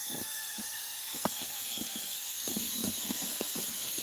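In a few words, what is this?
toy motor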